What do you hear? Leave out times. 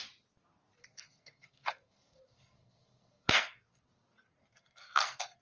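Small latex balloons popping one after another.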